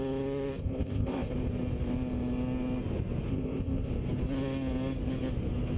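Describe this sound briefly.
Yamaha YZ125 dirt bike's two-stroke single-cylinder engine running under a rider, heard close up from a helmet-mounted camera.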